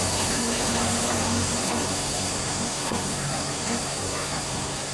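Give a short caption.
Vale of Rheidol narrow gauge steam train, carriages and tank locomotive No. 8, rolling past and pulling away at low speed: a steady rumble from the running gear with irregular clicks and knocks from the wheels over rail joints.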